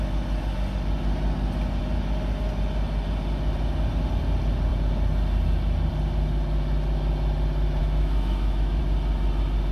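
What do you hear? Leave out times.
Heavy diesel engine idling steadily, with an even low pulse.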